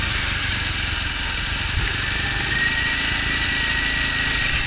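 TVS Apache RTR 200's single-cylinder four-stroke engine idling steadily at a raised speed of about 3,000 rpm, its carburettor idle screw turned up as the first step of tuning the carburettor.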